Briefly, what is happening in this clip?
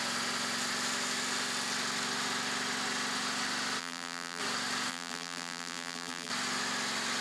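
Husqvarna YTH2448 riding lawn tractor's engine running steadily soon after a cold start while the tractor is driven.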